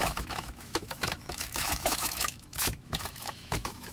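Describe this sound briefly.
Crinkling and crackling of card-pack wrappers and packaging handled and torn open by gloved hands, in dense, irregular clusters of sharp crackles.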